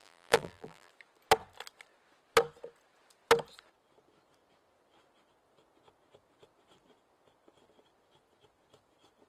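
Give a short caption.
Axe blade chopping into a log, hewing it flat.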